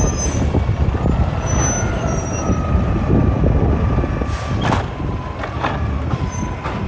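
Mack cab-over automated side-loader garbage truck's diesel engine running as it rolls up, with a steady whine that sinks slowly in pitch and short sharp air-brake-like sounds about four and a half and five and a half seconds in. Near the end its automated arm is lifting a cart.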